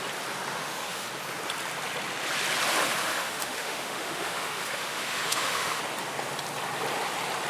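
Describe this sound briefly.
Waves breaking on a sandy shore.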